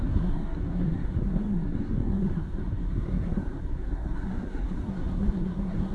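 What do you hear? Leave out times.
Motorcycle engine running on the move, its pitch rising and falling several times as the throttle opens and closes, over a steady low rumble of wind on the microphone.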